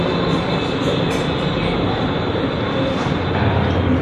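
Steady room noise, a low hum and hiss, with faint murmuring voices.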